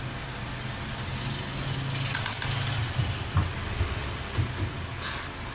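Sharp clicks and a few light knocks of hands fitting parts at a front-loading washing machine's door opening, around the door lock and rubber door gasket, over a low steady hum. The clicks bunch together about two seconds in.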